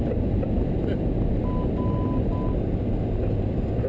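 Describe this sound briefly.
Cab noise inside a 2005 Chevrolet C4500 ambulance at highway speed: a steady rumble of its Duramax diesel engine and the road.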